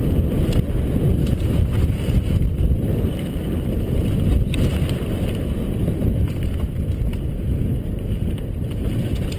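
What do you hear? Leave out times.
Downhill mountain bike running fast over a dirt trail, heard as a steady, heavy wind rumble on a helmet-mounted camera's microphone together with tyre and frame rattle. A few sharp clicks from the bike come through.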